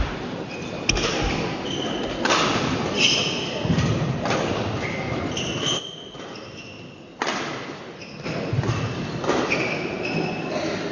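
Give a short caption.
Badminton rally heard faintly in a large hall.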